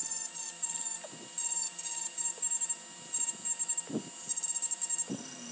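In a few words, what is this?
rotary tool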